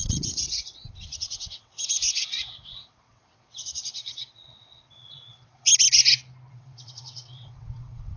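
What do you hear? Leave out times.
Black-capped chickadee nestlings giving harsh, buzzy begging calls from the nest cavity, many in a row, asking to be fed.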